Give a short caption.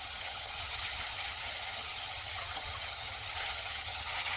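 Curry leaves frying quietly in hot oil in a wok.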